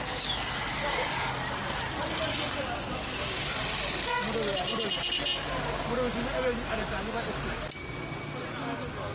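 Street sounds: people talking in the background over a low, steady vehicle engine hum, with a sharp metallic clink that rings briefly near the end.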